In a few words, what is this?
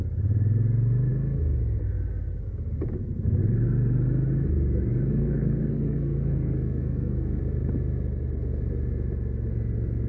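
ATV engine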